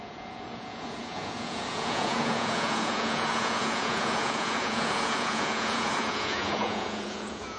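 Hanshin Electric Railway blue-and-cream commuter train running past a level crossing. Its wheel and running noise swells from about half a second in, holds loud for several seconds as the cars go by, and fades near the end. The crossing's warning bell is heard at the start before the train drowns it out.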